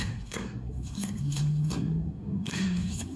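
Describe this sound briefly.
Oracle cards being shuffled by hand, a quick run of crisp flicks and riffles.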